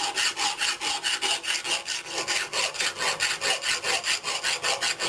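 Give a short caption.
Hand file rasping back and forth over the rusty, pitted steel of an old Gilpin Chip Chop axe head clamped in a bench vise, dressing down rust, pit marks and rolled-over burred edges.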